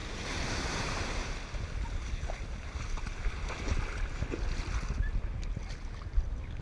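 Shallow surf washing and splashing around a hooked sand tiger shark as it thrashes in the wash at the water's edge, with a louder wash of water in the first second or so. Wind rumbles on the microphone throughout.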